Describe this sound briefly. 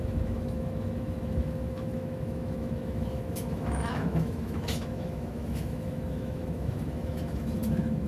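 Inside the cab of an ÖBB 1016 electric locomotive running along the line: a steady low rumble of the running train with a steady tone above it, and a few sharp clicks now and then.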